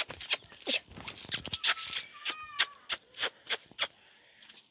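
Quick crunching steps on gravelly dirt, about three a second, with a short high whine from a puppy about two and a half seconds in.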